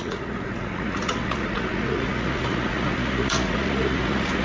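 Clicks and taps of an opened electric hand mixer's plastic housing and gear assembly being handled, with one sharp click about three and a half seconds in, over a steady low electric hum.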